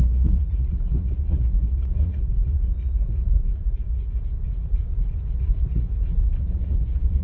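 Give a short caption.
Jeep ZJ Grand Cherokee heard from inside the cabin as it crawls over a rough dirt and gravel trail: a steady low rumble of engine and tyres with small jolts from the bumps.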